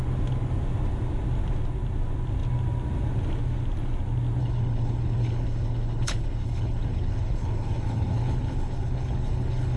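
Western Star truck's diesel engine running steadily under way, a low drone heard inside the cab. A single sharp click comes about six seconds in.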